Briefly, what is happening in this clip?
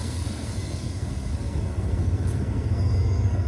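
Diesel-electric locomotive GEA 4547 approaching with a low engine rumble that grows steadily louder.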